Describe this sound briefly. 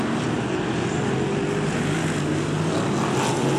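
Several BriSCA F1 stock cars' V8 engines running at racing speed together, a dense overlapping engine drone whose pitch keeps rising and falling as the cars lap.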